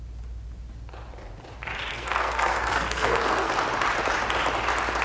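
A hushed pause with a faint low hum, then audience applause starting about a second in and building to full clapping at about two seconds.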